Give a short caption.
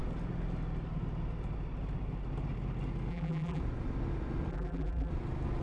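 Ducati Multistrada motorcycle engine running steadily while riding a gravel road, its pitch drifting a little up and down with the throttle, mixed with wind and tyre noise.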